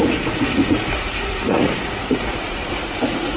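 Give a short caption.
Wooden spatula tapping and scraping against a stainless steel pan, a quick run of sharp clicks.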